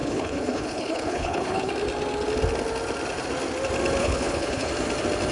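Electric motor of a motorised Razor kick scooter whining as it runs, the whine slowly rising in pitch as the scooter picks up speed, over a steady rumble of wheels on the road and wind.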